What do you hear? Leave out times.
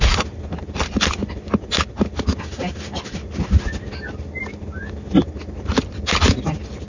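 Upholstery fabric being handled, rustling as it is pulled and tucked around a chair seat pad, with scattered sharp knocks and clicks.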